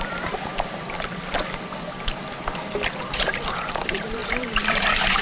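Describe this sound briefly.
Wooden pirogue being poled through shallow water: scattered knocks of the pole and hull.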